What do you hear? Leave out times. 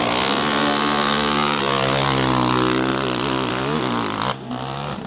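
Dirt bike engine revving hard under throttle as it climbs a steep hill.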